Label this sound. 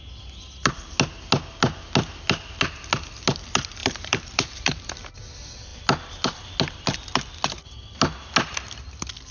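batoning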